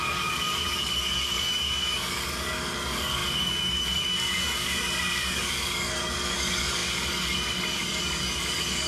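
Bandsaw with a quarter-inch blade running and cutting through a thick wooden board, a steady whir.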